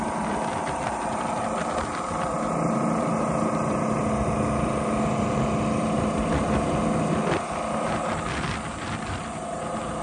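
The 1940 Boyce & Sons race boat's V8 engine running steadily under way, with a few steady engine tones over a rushing noise of wind and water.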